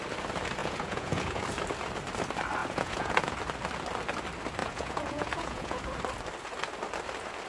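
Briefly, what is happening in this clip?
Steady patter of rain, with hens pecking at feed on a tray and giving occasional clucks.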